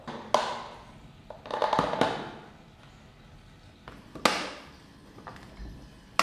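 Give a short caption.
Wooden lamp frame and panels being handled and set down on a hard surface.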